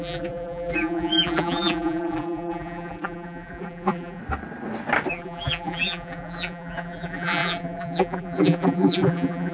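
Newly hatched chick peeping: a scattered series of short, high chirps that rise and fall in pitch. Near the end come a few sharp knocks and clicks from the plastic incubator lid being handled.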